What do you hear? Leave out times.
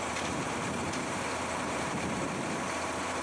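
Diesel engine of a Caterpillar E-series motor grader idling steadily.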